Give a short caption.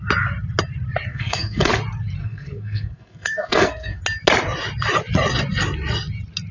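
A heavy knife chopping raw chicken on a wooden chopping stump: sharp, irregular strikes of the blade through meat and bone into the wood.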